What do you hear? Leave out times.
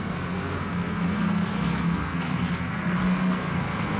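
A motor vehicle engine running steadily close by.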